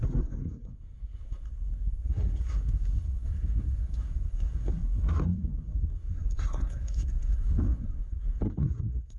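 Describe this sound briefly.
Uneven low rumble of handling and movement on a body-worn camera's microphone, with scattered scrapes, clicks and rustles as a climber scrambles up steep ground, grabbing tree bark and rock with his hands.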